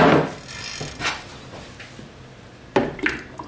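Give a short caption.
Raw soap batter poured from a large stainless steel stock pot into white plastic buckets, with scattered sharp knocks as the buckets and pot are handled and set down on a stainless steel table.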